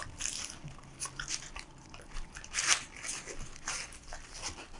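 Corgi biting and chewing a burger with a toasted bun, close up: irregular crunching bites and chewing clicks.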